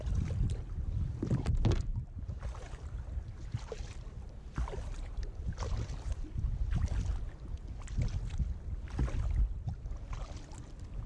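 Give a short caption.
Sea kayak being paddled through choppy water.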